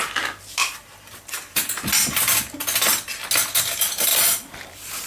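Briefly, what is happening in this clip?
Kitchen clatter.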